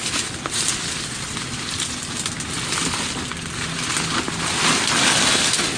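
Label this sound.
dry leaves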